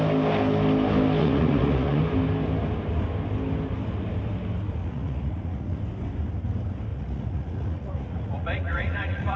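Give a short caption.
Outlaw 10.5 drag cars making a pass.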